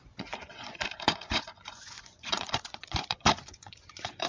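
Plastic shrink-wrap on a DVD case crinkling and crackling in irregular bursts, with light clicks and taps from the plastic case, as the case is handled and turned over.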